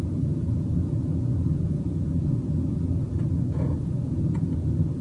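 Steady low hum, with a few faint light ticks around the middle.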